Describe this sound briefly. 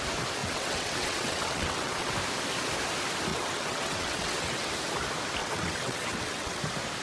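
Steady rushing of a creek flowing beneath a footbridge, with a few faint footsteps on its wooden planks.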